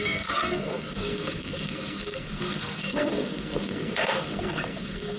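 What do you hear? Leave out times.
A metal fork scraping and stirring eggs with green peppers in a lightly oiled frying pan, against a steady sizzle of frying. The scrapes come as about five separate strokes.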